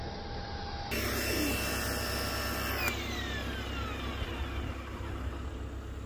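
Electric pressure washer's motor running steadily, then winding down with a falling whine from about three seconds in.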